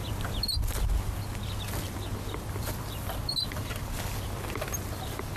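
A playground swing squeaking faintly at its hangers as it sways, with a short high squeak roughly every three seconds, in time with the swing. A low rumble of wind on the microphone comes and goes underneath.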